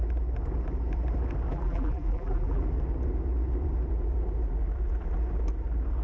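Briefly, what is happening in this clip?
Steady low rumble of wind on the microphone and tyres rolling on asphalt from a camera mounted on a moving bicycle.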